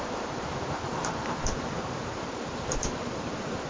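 A few sharp computer mouse button clicks, two of them close together near the end of the third second, over a steady faint microphone hiss.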